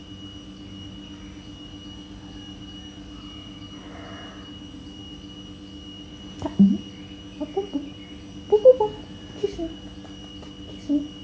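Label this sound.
hum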